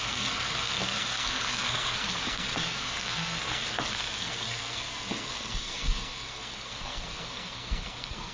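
Onions, bell peppers and mushrooms frying in butter in a lidded skillet on high heat, a steady sizzle. A few sharp clicks or knocks stand out, the loudest about five and a half seconds in and another about seven and a half seconds in.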